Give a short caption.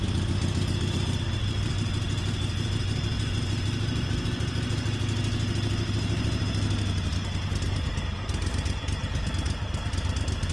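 The 1998 Craftsman garden tractor's Kohler engine running steadily right after a choked start. It is pretty tappy on old, black oil, which the owner connects to its hydraulic lifters.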